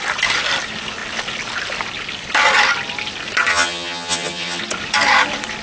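A wire-mesh strainer scoops noodles out of a large wok of steaming hot liquid over a steady bubbling hiss. Several louder scrapes, clatters and splashes come as the strainer dips into the wok and tips noodles into a plastic basket.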